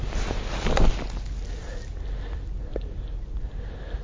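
Golf club striking the ball on a short pitch shot: a short rush of sound builds into one sharp click about a second in.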